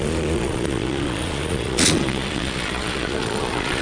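A single loud rifle shot a little under two seconds in, over a steady low rumble.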